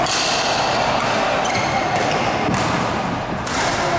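Badminton rally: rackets strike the shuttlecock several times, roughly once a second, over the steady background noise of the hall.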